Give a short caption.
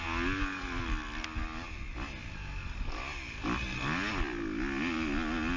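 2023 Kawasaki KX250F's four-stroke single-cylinder engine at race pace. Its pitch climbs and drops again and again as the throttle is opened and chopped and the gears change, over a constant rush of wind and dirt noise.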